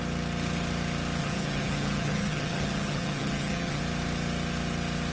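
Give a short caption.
Yamaha PowerStroke 3100 PSI pressure washer running steadily, its engine under load with the hiss of the high-pressure spray.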